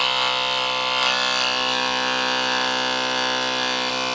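Electric hobby paint shaker buzzing steadily as it mixes a pot of paint, then cutting off suddenly near the end.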